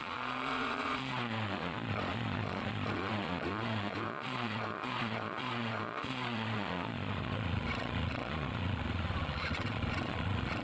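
Honda Karisma 125 single-cylinder four-stroke engine revved after a carburetor repair-kit rebuild. One long rev near the start falls away, then comes a run of quick throttle blips, several a second apart, and it settles to a steady idle about seven seconds in. It picks up and runs smoothly, without the earlier bog.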